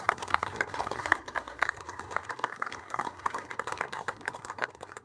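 A small crowd applauding: a scattered patter of hand claps.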